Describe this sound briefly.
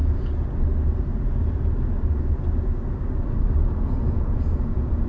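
Steady low rumble of road noise inside a moving taxi's cabin, heard from the back seat.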